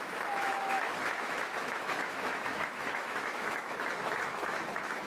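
An audience applauding in a hall, with single claps from someone close by standing out sharply above the general clapping.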